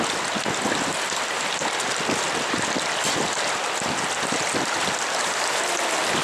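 Raw sewage welling up out of a surcharged drain into standing floodwater: a steady rush of churning water with small splashes throughout.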